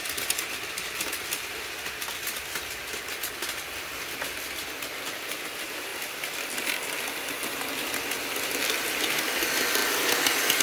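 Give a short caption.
HO scale model trains rolling past close by on their tracks.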